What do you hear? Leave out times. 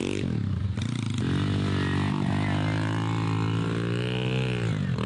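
MRF 140 pit bikes' single-cylinder four-stroke engines ridden hard on a dirt trail.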